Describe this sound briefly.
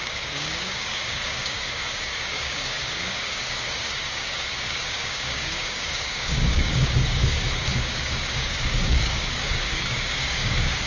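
Steady rain falling.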